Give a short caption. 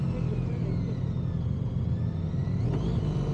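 Motorcycle engines running at low speed through slow, tight turns, a steady low hum.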